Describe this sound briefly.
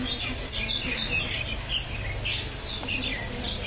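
Sparrows chirping: a steady run of short, quick chirps, many overlapping, over a steady low rumble.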